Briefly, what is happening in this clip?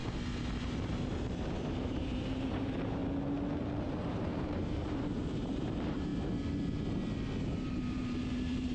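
Sport motorcycle engine held at high revs with heavy wind noise over a helmet camera.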